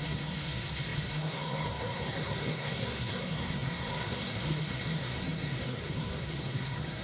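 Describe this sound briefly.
Airbus A319 airliner's jet engines running steadily on the runway before the takeoff roll: a constant rumble with a few steady whining tones over it.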